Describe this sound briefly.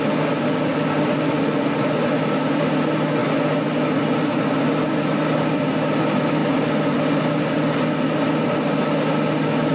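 Cabin noise of a single-engine propeller airplane in flight: the piston engine and propeller run at a steady, unchanging pitch under a constant rush of air.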